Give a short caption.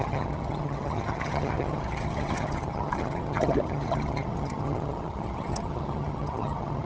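Water splashing and sloshing at the bank as a hooked bass is reeled in and brought to the shore, over a steady hiss.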